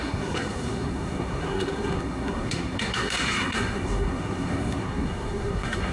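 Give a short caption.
Aluminium LED profile sections being handled and fitted together for joining, with light metallic scraping and clinking.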